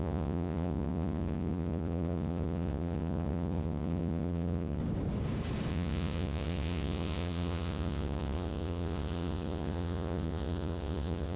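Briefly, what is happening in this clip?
Wind buffeting the microphone of a pole-held camera on a skier moving downhill, a steady low rumble, with the hiss of skis running over groomed snow.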